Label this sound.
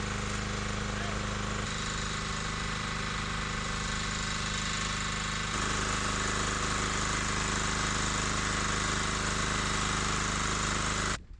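engine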